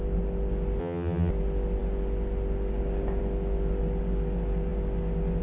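A steady low hum with two steady tones held throughout, the drone of a running appliance or fan in the room, with a faint tick about two and a half seconds in.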